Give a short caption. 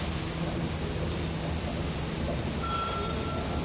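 Heavy truck's diesel engine idling steadily, under a steady hiss that the driver suspects is an air leak.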